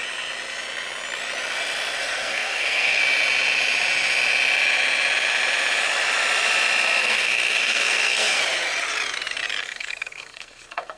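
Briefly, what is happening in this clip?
Electric rotary buffer running with its pad pressed against a fiberglass boat hull, wet-buffing the gelcoat with water to remove the haze left by compounding.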